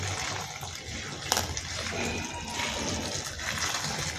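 Hot water pouring in a steady thin stream from a vacuum flask onto dried omena (small fish) in a bowl, with one short click about one and a half seconds in.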